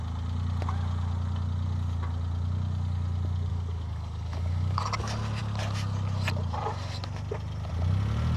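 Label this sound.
car engine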